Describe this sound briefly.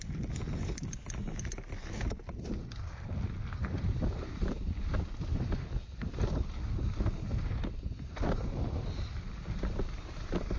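Wind buffeting an action camera's microphone during a fast mountain-bike descent on dirt singletrack. Tyres rumble over the dirt and rocks, with frequent knocks and rattles from the bike over bumps.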